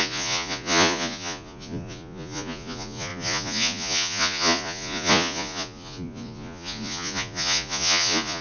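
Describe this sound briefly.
Foil wrappers of Topps baseball card packs being torn open and crinkled by hand, in a run of crisp bursts with short quieter pauses between them.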